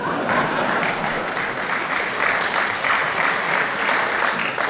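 Large audience applauding, a dense, steady clapping that starts as the speech ends.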